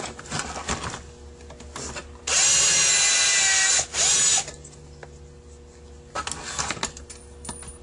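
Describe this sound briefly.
Small electric drill-driver run in three bursts.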